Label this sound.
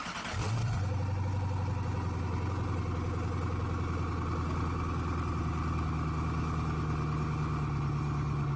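car engine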